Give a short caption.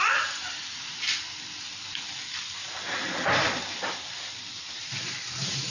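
Stir-fried vegetables and soya chunks sizzling steadily in a hot pan as an egg goes in. A few light clicks sound over it.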